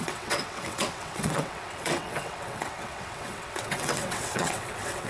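Irregular clicks and knocks from inside a pickup's steel door shell as a hand works at the outside door handle's linkage rods and clips, with two louder knocks about two and four and a half seconds in.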